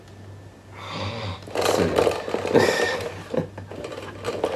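A man's breathy laughter, beginning about a second in after a quiet start and coming in uneven bursts.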